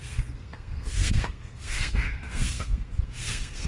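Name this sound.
footsteps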